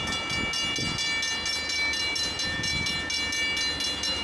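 Railroad grade-crossing warning bell ringing rapidly, about four strikes a second, with each strike's ringing tones running on into the next, warning of an approaching train.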